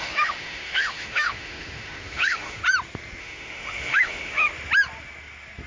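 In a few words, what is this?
dog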